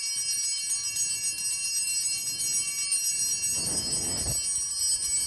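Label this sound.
altar bell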